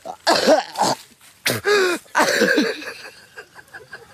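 A man coughing and clearing his throat, mixed with short strained vocal sounds, which die down after about three seconds.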